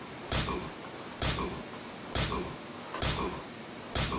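Repeated kicks landing, five sharp smacks evenly spaced just under a second apart.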